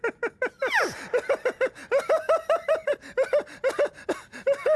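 A man laughing in rapid, rhythmic 'ha-ha' bursts, about five a second, that slide into exaggerated comic sobbing, with one falling swoop about a second in.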